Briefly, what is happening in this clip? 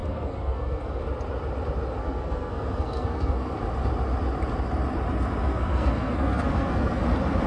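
British Rail Class 46 diesel locomotive D182, its Sulzer twin-bank 12-cylinder engine working under load as it pulls away with a train of coaches.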